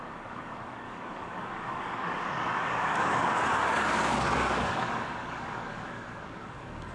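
A car passing by on the road, its tyre and engine noise swelling to a peak about three and a half seconds in and then fading away.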